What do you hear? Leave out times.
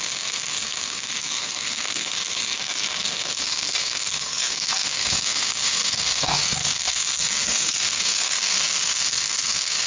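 Guanciale frying in a pan.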